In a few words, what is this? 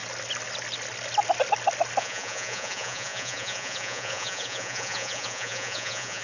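chicken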